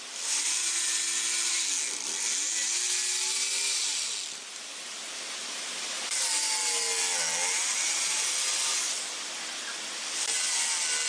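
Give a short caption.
Electric jigsaw cutting a curved petal outline in a clamped wooden board. The motor's pitch sags and recovers as the blade works through the curves.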